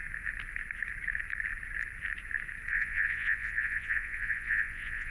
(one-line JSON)
{"title": "Cape Farewell Hub The WaterShed, Sydling St Nicholas, Dorchester, UK - Sydling Water :: Below the Surface 2", "date": "2022-04-09 11:45:00", "description": "The WaterShed - an ecologically designed, experimental station for climate-focused residencies and Cape Farewell's HQ in Dorset.", "latitude": "50.79", "longitude": "-2.52", "altitude": "103", "timezone": "Europe/London"}